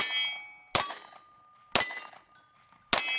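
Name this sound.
pistol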